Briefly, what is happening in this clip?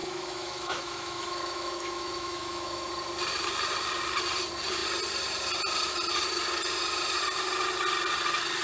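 Benchtop band saw running and cutting curves in an oak board: a steady motor hum under the rasping of the blade in the wood.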